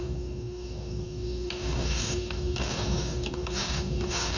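Trigger spray bottle squirting leak-detection bubble solution onto repaired copper refrigerant joints in several short hisses, checking the repairs for leaks.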